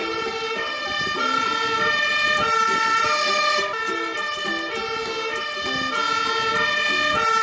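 Two-tone siren of an aerial-ladder fire engine, stepping back and forth between a high note and a low note.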